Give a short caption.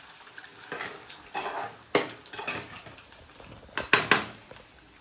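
Metal utensils clinking and knocking against pots and pans in a series of irregular, sharp clinks, with a faint steady sizzle of frying underneath.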